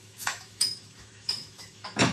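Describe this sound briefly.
Metal bottle opener levering the crown cap off a glass beer bottle.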